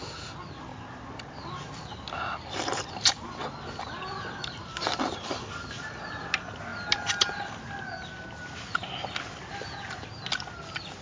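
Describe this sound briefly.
Chickens clucking in many short calls, with sharp clicks and taps scattered among them.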